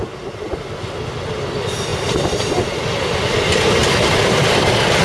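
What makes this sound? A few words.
diesel train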